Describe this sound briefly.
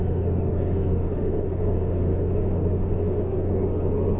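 Honda Gold Wing Tour DCT's flat-six engine humming steadily under a rumble of wind and road noise while cruising.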